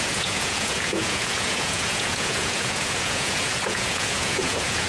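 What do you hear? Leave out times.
Steady rain falling onto shallow water: an even hiss of rain on the surface, with individual drops splashing here and there.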